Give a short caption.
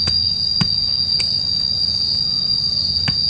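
Steady high-pitched drone of insects.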